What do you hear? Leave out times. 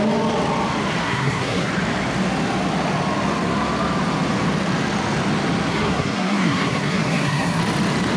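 Several Jr. Honda quarter midget race cars with small single-cylinder Honda engines running at speed around an indoor arena track. It is a steady, unbroken engine drone with the pitches of the individual engines wavering as the cars pass.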